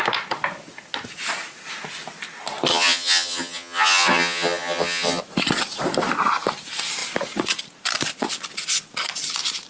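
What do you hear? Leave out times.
Trading-card booster pack wrappers being torn open and crinkled by hand, along with cards being handled. It comes as a string of short, irregular rips and rustles with brief pauses between them.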